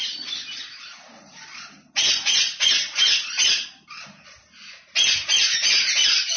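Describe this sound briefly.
Indian ringneck parakeets screeching, harsh high calls in rapid runs broken by short pauses.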